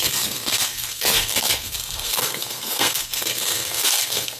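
Plastic packaging crinkling and rustling as hands work at a mailed parcel, in irregular handfuls, with the loudest crackle about a second in.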